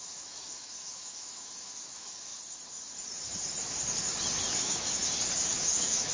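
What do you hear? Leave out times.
A colony of bats roosting on a cave ceiling, squeaking and chittering in a dense high-pitched chorus.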